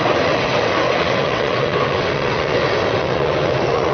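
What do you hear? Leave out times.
Double-stack container train's well cars rolling past close by, a steady rolling noise of steel wheels on the rails.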